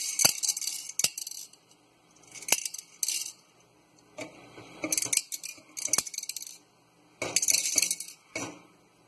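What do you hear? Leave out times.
Tiny round candy sprinkles poured from one clear cup into another, rattling in about seven short bursts with single clicks between them.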